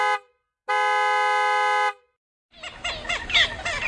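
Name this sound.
car horn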